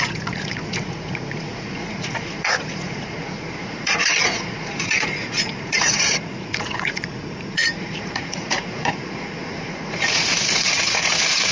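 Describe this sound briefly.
A metal spatula and a wire strainer knock and clink against a metal wok as blanched water spinach is stirred and scooped out of boiling water, with some water sloshing.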